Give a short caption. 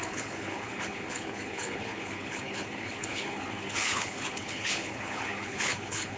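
Four short, dry, scratchy rustles of crisp kunafa vermicelli strands being pinched and pressed onto dessert cups by hand, over a steady low hum.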